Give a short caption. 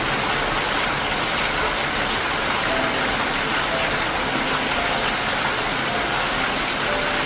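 Steady rain, an even, unbroken hiss of falling water, with a few faint soft tones now and then.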